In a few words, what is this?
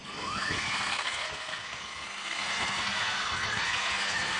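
electric drill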